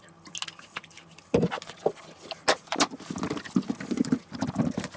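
Boiled potatoes coated in olive oil being shaken inside a closed plastic food box with a clip-on lid. A few sharp clicks come about half a second in. From about one and a half seconds in, a fast, uneven run of knocks and thuds follows as the potatoes tumble against the box.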